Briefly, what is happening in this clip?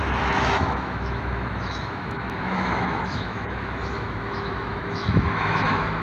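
Outdoor background noise with a faint steady hum, swells of distant traffic and small high chirps like birds.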